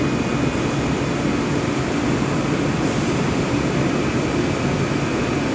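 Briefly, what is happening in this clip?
HDPE blown film extrusion line running steadily during start-up: a continuous machine noise with a few steady tones, broken by a few light clicks.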